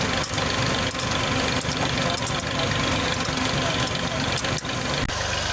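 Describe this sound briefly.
Mobile mustard oil expeller pressing mustard seed, with an engine running underneath: a loud, steady mechanical clatter full of sharp clicks.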